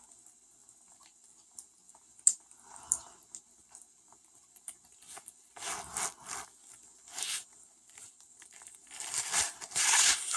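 Kittens eating from a saucer, with faint chewing and lapping clicks. From about halfway on come louder rustling and rubbing noises right at the phone's microphone, loudest near the end, as a kitten's fur brushes against it.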